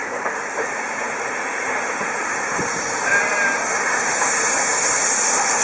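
Steam locomotive approaching, with a hiss of steam that grows louder from about four seconds in.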